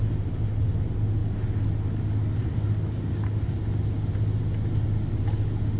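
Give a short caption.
Steady low hum of a ship's machinery running.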